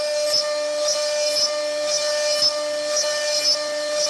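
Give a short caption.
CNC wood router's spindle running at speed while its bit cuts into a wooden board: a steady high whine with a hiss of cutting that pulses regularly.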